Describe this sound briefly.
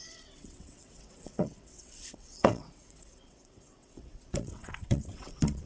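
Hand knocking on a small wooden window frame with glass in it: a dozen or so sharp knocks at uneven intervals, with pauses between groups, as the frame's joints are knocked together.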